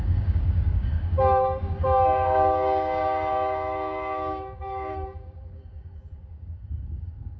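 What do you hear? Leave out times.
A CN diesel locomotive running light sounds its Nathan K3LA five-chime horn at a grade crossing.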